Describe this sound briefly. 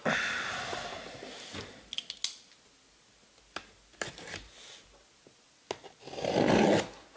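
A cardboard shipping case being opened and unpacked: irregular scraping, tearing and rustling of cardboard, with sharp clicks and knocks as the boxes inside are pulled out and set down in stacks.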